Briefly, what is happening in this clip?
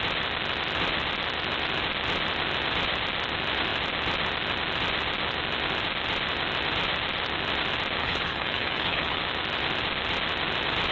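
Loud, steady static hiss with no change in it, masking anything else on the soundtrack: a fault in the recording.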